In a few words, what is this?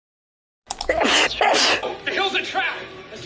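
sneeze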